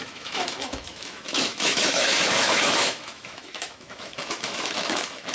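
Christmas wrapping paper being torn and crinkled by hand while a gift is unwrapped, in several bursts of rustling, the longest about two seconds in.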